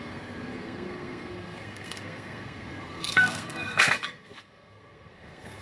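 Two short bursts of metallic clattering about three and a half seconds in, over a steady faint machine hum.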